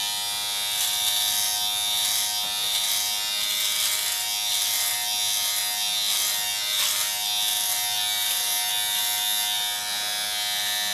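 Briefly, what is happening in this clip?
Philips Norelco MG9000 Prestige trimmer with its body-hair attachment and skin guard buzzing steadily as it is run over chest hair. Brief crackles come again and again as it cuts.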